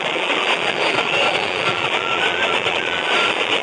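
AM radio static and hiss on a weak, distant medium-wave signal, steady and loud, with the station's audio buried under the noise; a few faint short tones, stepping slightly in pitch, come through near the middle.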